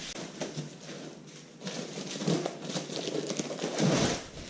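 Scattered rustles and light knocks of handling a roll of vinyl-coated poultry netting. A louder rustle comes about two seconds in, and the loudest bump about three and a half seconds in.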